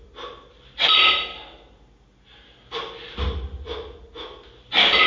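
Heavy rhythmic breathing of a man doing double kettlebell jerks: two loud, sharp exhales about four seconds apart, with quicker short breaths between them. A dull low thud comes once, a little before the second loud exhale.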